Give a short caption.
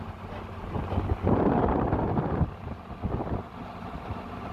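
A motor vehicle driving.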